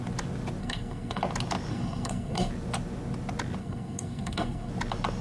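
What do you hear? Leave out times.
Irregular small clicks and taps of a precision screwdriver and small tools working on a MacBook Pro's metal parts and screws during reassembly, sometimes several in quick succession.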